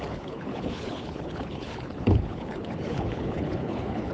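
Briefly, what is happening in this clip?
Kayak paddle strokes splashing in choppy sea water, with water lapping at the hull and wind on the microphone.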